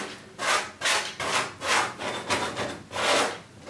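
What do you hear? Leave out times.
A metal cake knife spreading thick acrylic paint across a stretched canvas: a string of scraping strokes at an irregular pace.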